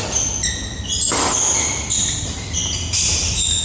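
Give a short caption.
Badminton rally: court shoes squeaking sharply on the court floor as the players lunge and turn, several times over, with a few crisp racket strikes on the shuttlecock.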